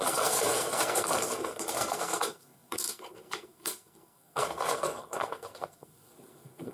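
Rattling clatter of small hard objects in two spells, with a couple of sharp clicks between them.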